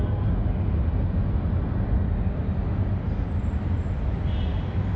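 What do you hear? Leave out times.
A steady, loud low rumble with hiss that runs on without a break.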